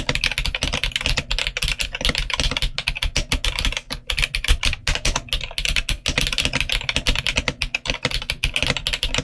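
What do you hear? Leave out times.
Fast, continuous typing on a Womier V-K66 mechanical keyboard with Jixian Red switches and PBT Cherry-profile keycaps: a dense run of key clacks.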